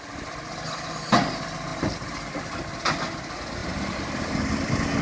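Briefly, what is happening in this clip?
Side-loading garbage truck working along the street: its engine running with a steady hum, broken by a handful of sharp knocks and clanks.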